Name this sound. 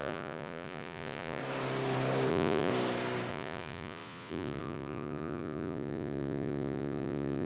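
car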